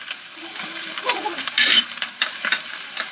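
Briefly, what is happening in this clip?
Flour-coated chicken drumsticks frying in hot oil.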